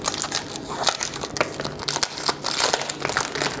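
Clear cellophane shrink-wrap being torn and peeled off a cardboard cosmetics box by hand: a dense, irregular crinkling and crackling.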